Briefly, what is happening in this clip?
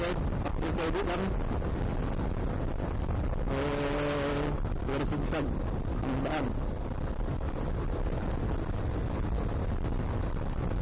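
Motorcycle riding at road speed, with heavy wind noise buffeting the microphone over the engine.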